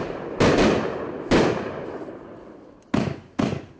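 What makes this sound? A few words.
firework cake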